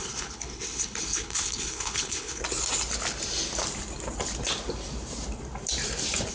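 Aluminium foil crinkling and rustling as a sandwich lying on it is handled, with irregular small clicks and a couple of sharper crackles in the later part.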